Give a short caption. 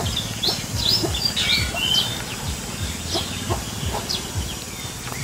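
Chickens clucking in short, scattered calls mixed with small birds chirping.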